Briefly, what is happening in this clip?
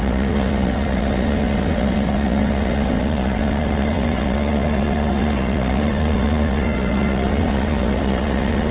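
Kubota BX23S tractor's three-cylinder diesel engine running steadily at a constant speed while the backhoe arm is worked.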